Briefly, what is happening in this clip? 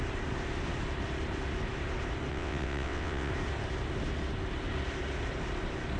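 Honda Super Cub C125's 125 cc single-cylinder four-stroke engine running steadily while riding along, a constant loud drone with riding noise.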